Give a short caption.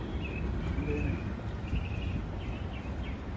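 Small birds chirping in a series of short, high notes over a steady low background rumble.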